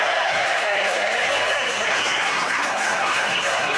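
Football crowd in a stadium shouting and cheering, many voices at once.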